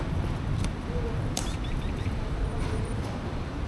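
Key turned in a sport bike's locking fuel cap, with one sharp click about one and a half seconds in as the cap unlatches, followed by a few small ticks, over a steady hum of traffic.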